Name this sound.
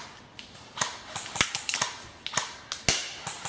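airsoft gun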